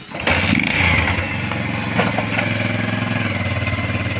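Motorcycle engine picking up sharply about half a second in, then running steadily as the bike pulls away.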